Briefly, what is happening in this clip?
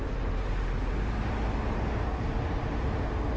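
Steady low rumble of a Jeep driving on a cleared road: engine and tyre noise mixed with wind buffeting the microphone.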